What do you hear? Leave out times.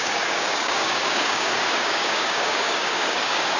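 Fast river water rushing over rocks and rapids, a steady hiss.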